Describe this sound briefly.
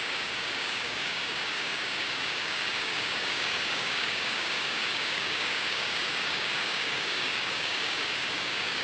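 A steady, even hiss, like rushing water.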